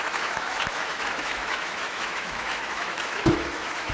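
Audience applauding steadily, with a single sharp knock about three and a half seconds in, the loudest sound.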